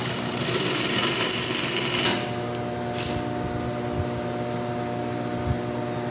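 Juki 5550 single-needle lockstitch industrial sewing machine stitching a test seam after repair in one run of about two seconds, with a shorter burst a second later, over the steady hum of its motor.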